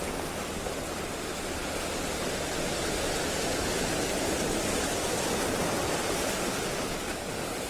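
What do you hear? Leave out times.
Sea surf breaking and washing over rocks at the water's edge: a continuous loud rush that swells and eases slowly.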